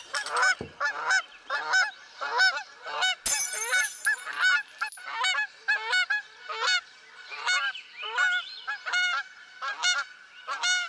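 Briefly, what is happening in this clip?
A flock of geese honking, many short overlapping calls that grow denser and louder.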